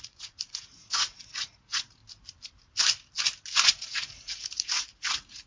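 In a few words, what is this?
parchment paper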